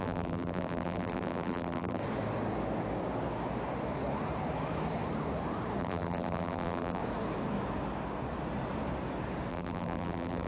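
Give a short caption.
Steady city road traffic heard from a bicycle riding in it: the engine and tyre noise of cars passing close by, with rumble from the rider's own movement.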